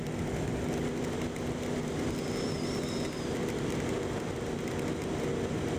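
Motorcycle engine running at a steady cruise, with a constant rush of wind and hiss from the wet road.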